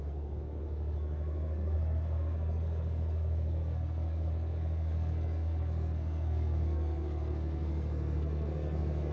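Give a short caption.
Heavy truck's diesel engine running as the truck pulls out and comes closer, growing louder.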